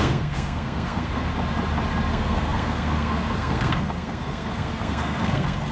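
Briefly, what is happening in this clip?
Heavy diesel earth-moving machinery running steadily under work.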